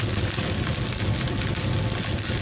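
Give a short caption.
Chicken strips sizzling in hot oil in a pan, a continuous frying hiss with a few light clicks.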